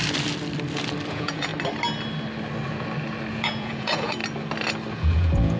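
Light metal clinks of a stainless steel cooking pot's lid and wire handle being handled on a wood stove, a few sharp taps in the middle of the clip, over a steady hiss.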